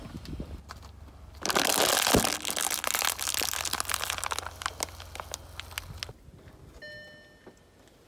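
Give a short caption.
Car tyre rolling slowly over small objects on asphalt and crushing them, in several separate bouts of sharp cracks and crunches.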